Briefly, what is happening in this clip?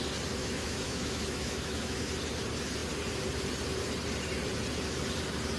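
Steady sizzle of food frying in hot oil.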